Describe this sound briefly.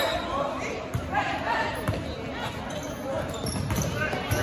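Basketball being dribbled on a hardwood gym floor during a game, repeated bouncing thuds echoing in a large hall, with players' and spectators' voices throughout.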